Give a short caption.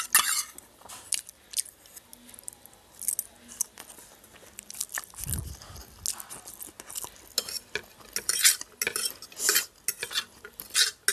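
Close-miked clinks and scrapes on ceramic plates as masala Maggi noodles are gathered up by hand, in scattered clusters of short, sharp knocks.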